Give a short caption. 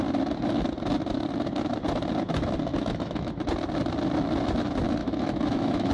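Pirotecnica San Severo aerial firework shells going off in a dense barrage, bursts following so closely that they merge into a continuous rumble with crackle.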